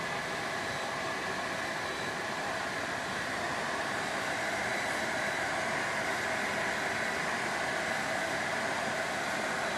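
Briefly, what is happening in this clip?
Protek UNICO TT CNC milling machine milling closed-cell foam, its spindle and suction extraction running.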